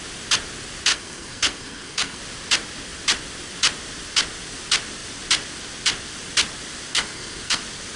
Green Ln, Malton, UK - field irrigation system ...
field irrigation system ... parabolic ... Bauer SR 140 ultra sprinkler to Bauer Rainstart E irrigation unit ... standing next to the sprinkler unit ...